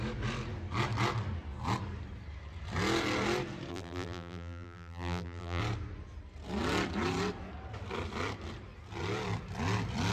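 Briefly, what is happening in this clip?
Monster truck engines, supercharged V8s, revving hard over and over. Their pitch repeatedly climbs and falls as the trucks accelerate and ease off over the dirt jumps.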